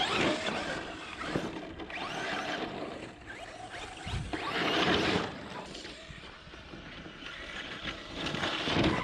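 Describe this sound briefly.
Electric RC short-course trucks running hard on loose sandy dirt: motor and drivetrain whine rising and falling with the throttle.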